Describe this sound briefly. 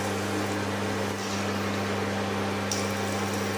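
Induction cooktop humming steadily with its cooling fan running, a low even drone with hiss. A few light clicks of utensils against the pan.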